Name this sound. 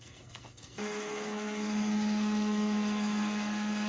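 orbital sander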